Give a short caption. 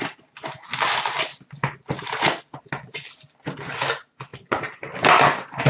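Hockey card packs being taken from a cardboard hobby box and their wrappers torn open and crinkled: a string of rustling, crinkling bursts with short gaps.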